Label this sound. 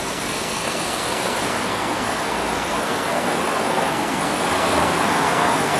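trolleybus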